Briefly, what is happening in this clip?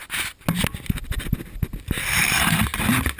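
Handling noise on a GoPro's own microphone: rubbing and scraping with many sharp knocks and clicks as the camera is gripped and set down.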